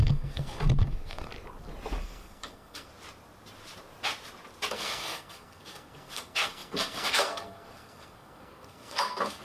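Handling noises at a wooden workbench: a few heavy bumps in the first second, then scattered short knocks and rustles. No engine is running.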